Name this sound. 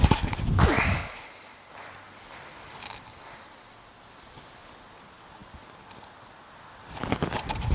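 jump landing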